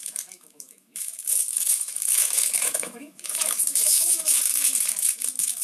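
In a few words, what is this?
foil wrapper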